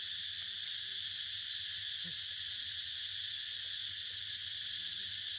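Steady, unbroken high-pitched drone of a forest insect chorus.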